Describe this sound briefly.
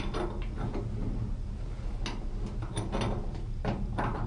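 Metal filter parts being screwed back together by hand.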